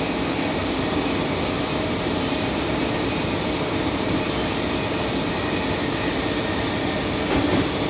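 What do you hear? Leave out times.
MTR Kwun Tong Line M-Train (set A113/A130) running between stations, heard from on board.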